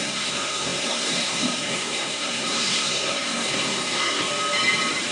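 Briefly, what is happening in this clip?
Spokane, Portland & Seattle 700, a 4-8-4 steam locomotive, rolling slowly past with steam hissing and its locomotive bell clanging away.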